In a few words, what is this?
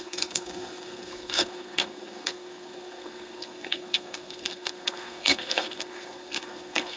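aluminium can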